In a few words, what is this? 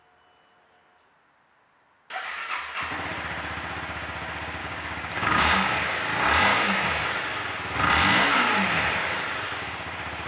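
motorcycle engine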